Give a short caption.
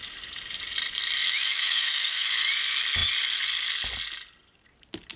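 Hand-cranked gearbox generator, a small DC motor driven through a metal spur-gear box, whirring and clattering as its crank is turned.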